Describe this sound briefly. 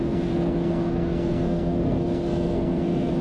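Motorboat engine running steadily under way.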